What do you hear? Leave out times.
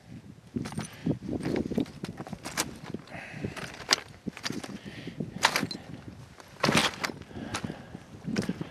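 Footsteps crunching and scuffing on loose rock and scree.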